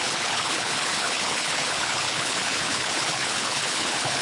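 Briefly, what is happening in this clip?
Steady rush of running water, a constant hiss with no breaks.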